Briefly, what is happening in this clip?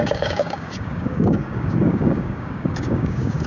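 Plastic sand toys knocking and clattering against a plastic bucket as a small dog drops them in, in scattered bursts over a steady outdoor hiss.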